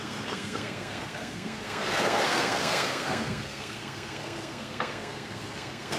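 Water splashing and sloshing as Cuvier's dwarf caimans thrash at the surface of a shallow pool while being fed, with a louder surge of splashing about one and a half seconds in that lasts over a second. Two short sharp clicks come near the end.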